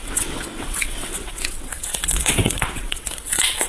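Crab shell cracking and crackling as soy-marinated crab is pulled apart by hand: a run of irregular sharp snaps, the loudest about two and a half and three and a half seconds in.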